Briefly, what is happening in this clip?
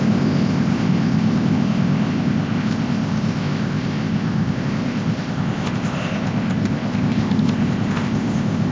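A steady low hum, with outdoor background noise.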